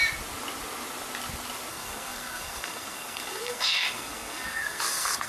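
White-winged choughs calling: a string of short, separate whistling calls, some falling in pitch, the loudest about three and a half seconds in and again at the end. A brief rustle comes just before the last call.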